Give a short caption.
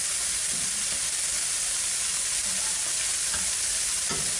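Raw king prawns sizzling steadily in hot olive oil in a nonstick frying pan, with a few faint scrapes and taps as a spatula and fork turn them so they just take colour.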